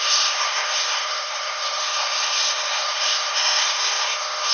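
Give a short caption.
Fast-forwarded pencil and chisel-tip marker scratching on grid paper: a dense run of rapid, irregular scratches over a steady hum.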